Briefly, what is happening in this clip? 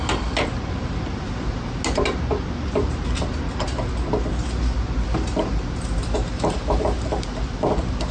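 Scattered small metal clicks and ticks of fiddly hand work on an MG TD petrol cap, as a small screwdriver and fingers fit a tiny screw and nut into the cap's trigger-release hinge.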